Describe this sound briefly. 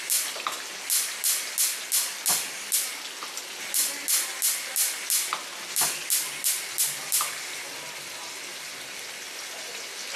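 Wire whisk beating a thin milk and egg-yolk custard mixture in a stainless steel pot.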